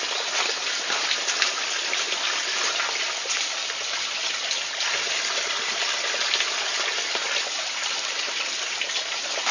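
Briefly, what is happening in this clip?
Spring water trickling in a small forest stream, a steady splashing with many small drips.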